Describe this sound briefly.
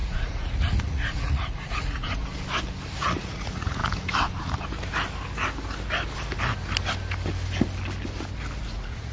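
Blue Staffordshire bull terrier panting while mouthing and chewing an old boot, with scattered short clicks and rustles throughout.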